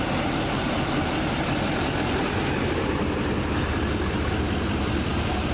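2016 GMC Sierra All Terrain pickup's engine idling steadily.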